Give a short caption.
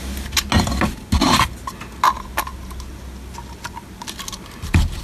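Hard plastic clicks and knocks as the 3D-printed hex tiles and arms of a fidget spinner are handled and pressed together.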